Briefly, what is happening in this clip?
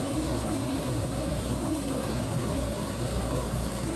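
JCB 3DX backhoe loader's diesel engine running steadily as the backhoe digs, holding an even pitch with no change in level.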